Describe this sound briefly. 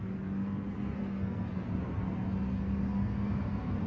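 Motor vehicle engine running.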